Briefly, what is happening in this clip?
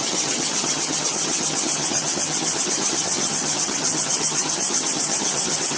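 Shuttleless jet weaving loom running at speed: a rapid, even beat from the weaving motion over a steady high hiss.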